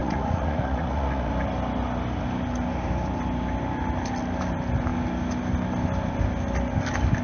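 Steady engine hum with a low rumble, and a few sharp knocks near the end.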